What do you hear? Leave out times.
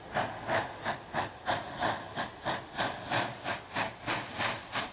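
Double-headed steam locomotives working hard on the approach, their exhaust beats coming in a rapid, even rhythm of chuffs and hiss. The beats grow steadily louder as the train draws nearer.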